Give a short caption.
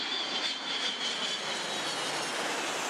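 US Air Force KC-135R Stratotanker's four CFM56 turbofans on a low landing approach.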